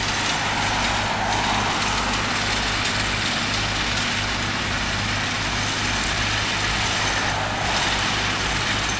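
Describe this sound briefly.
Heavy diesel machinery running steadily: a Cat 311D LRR excavator working alongside a dirt screening plant. The sound swells briefly several times as the excavator works.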